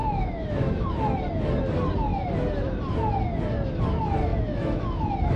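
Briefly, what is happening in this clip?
Bucket-wheel excavator running.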